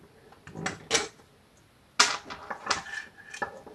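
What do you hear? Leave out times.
A screwdriver turns out the screws of a Cerberus Guinard SIR-24-FC fire-siren's plastic case, with scratchy squeaking as the screws turn and scattered clicks and knocks of the case being handled.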